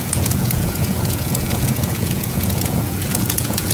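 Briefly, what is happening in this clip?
Split firewood burning under a rotisserie, crackling with sharp pops scattered irregularly through, over a steady low rush.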